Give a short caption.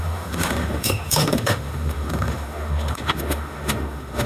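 Two metal-wheeled Beyblade spinning tops whirring around a plastic stadium floor, with sharp clacks as they collide.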